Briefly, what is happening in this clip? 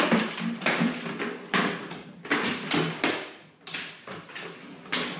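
Weimaraner playing with a hard plastic toy ball on a hardwood floor: the ball knocks and rolls across the boards among the clicking and scrabbling of the dog's claws, in spells with short pauses.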